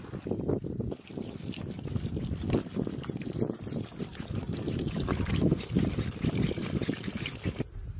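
Hands squishing a wet spiced chicken mixture in a steel bowl, then water from a hand-pump dispenser on a large water bottle pouring and splashing into a plastic bowl as a cloth is pressed down into it. The pouring stops shortly before the end.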